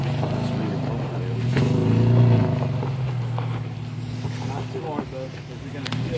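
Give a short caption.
Toyota FJ Cruiser's 4.0-litre V6 engine pulling at low speed up a rocky hill climb.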